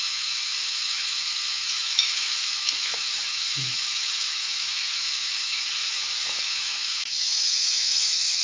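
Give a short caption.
LEGO Technic Power Functions XL motor driving the plastic gear train of a bucket wheel excavator model: a steady whirring hiss with a faint high whine and a few faint clicks.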